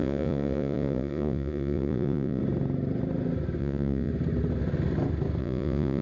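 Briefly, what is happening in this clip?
KTM RC sport bike's engine running while riding at low speed, its pitch rising and falling with the throttle.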